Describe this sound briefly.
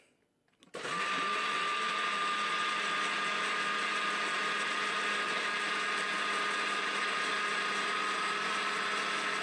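Countertop jug blender motor running with a steady whine, blending melted bar soap and water into liquid soap.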